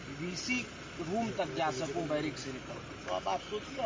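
Men's voices talking in short bursts, over a steady low rumble.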